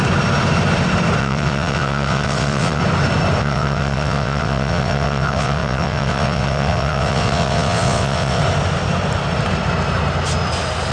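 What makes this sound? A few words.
diesel locomotive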